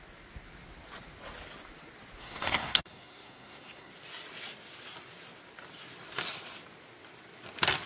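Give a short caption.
Bamboo poles knocking and clattering as they are handled and set against a bamboo frame: scattered single knocks.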